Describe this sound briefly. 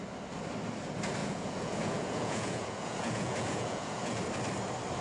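Rail traffic on a bridge.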